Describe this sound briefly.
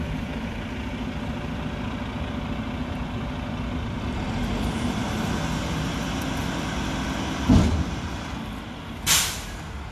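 Mack front-loader garbage truck's diesel engine running.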